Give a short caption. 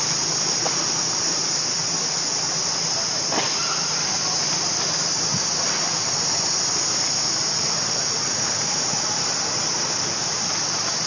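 A steady, high-pitched chorus of insects droning without a break.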